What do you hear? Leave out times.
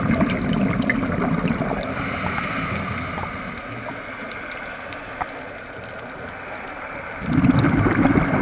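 Scuba regulator exhaust.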